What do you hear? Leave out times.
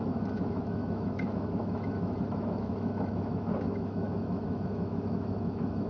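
Blomberg WNF9448 front-loading washing machine tumbling a wet load during its wash cycle: a steady motor hum with water and clothes sloshing in the drum and occasional light knocks.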